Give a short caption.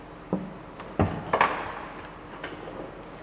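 A few small clicks and knocks from a paintbrush and porcelain paint dishes being handled.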